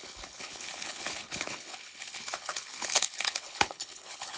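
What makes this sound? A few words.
bubble wrap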